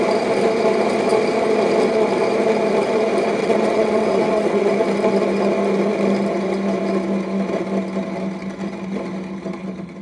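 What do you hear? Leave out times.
Titus coffee grinder grinding a 21 g dose of espresso beans: a loud, steady grinding whir that starts suddenly.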